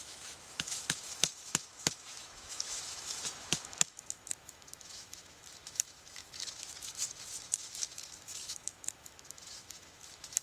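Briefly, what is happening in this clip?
Fresh stinging nettle stalks being stripped and worked by hand: rustling of leaves and stems.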